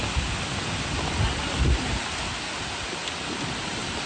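Steady rain falling, heard as an even hiss, with a few low rumbling bumps about a second and a half to two seconds in.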